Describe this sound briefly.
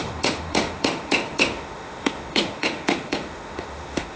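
Hand hammer striking a red-hot bar of forge-welded wrought iron and 1084 high-carbon steel on an anvil, forging a knife.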